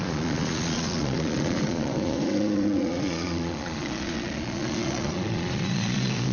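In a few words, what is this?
motorcycle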